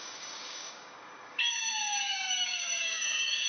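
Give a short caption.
An aerosol smoke-tester can hisses in short sprays into an explosion-proof smoke detector.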